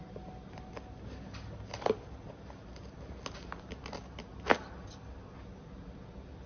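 Old upholstery fabric being pulled off a sofa arm's wooden frame, with scattered sharp clicks and ticks as it tears free of its staples. There are two louder snaps, about two seconds in and about four and a half seconds in.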